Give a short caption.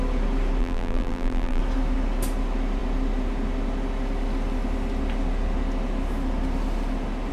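Inside a LiAZ city bus under way: the steady drone of the engine with road and tyre noise, heard from beside the rear doors.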